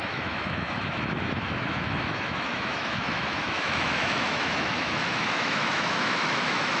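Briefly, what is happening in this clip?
Sea surf breaking and washing up the sand in a steady rushing wash, with wind buffeting the microphone.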